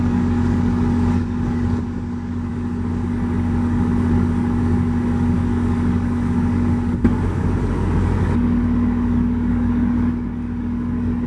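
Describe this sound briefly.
NJ Transit GP40PH-2B diesel-electric locomotive running under power as it hauls its train, a loud, steady engine drone.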